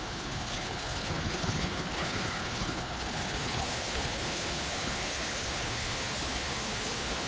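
Trafalgar Square fountain's jets splashing steadily into the stone basin: a constant, even wash of falling water.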